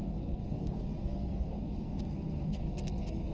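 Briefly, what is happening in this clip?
Steady low rumble of an Airbus A320 cabin while the airliner taxis, its engines running at low taxi thrust. A few faint ticks sound over it.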